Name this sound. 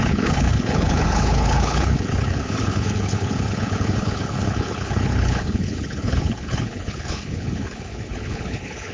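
vehicle engine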